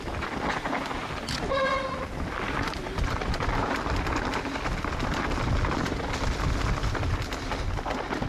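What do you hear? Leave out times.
Mountain bike riding down a dry dirt singletrack: tyres rolling over fallen leaves and dirt, the bike rattling over bumps, and a steady low wind rumble on the ride camera's microphone.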